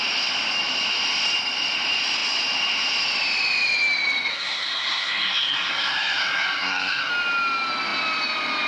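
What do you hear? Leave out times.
The B-1B Lancer's four General Electric F101 turbofans whine steadily on the ground.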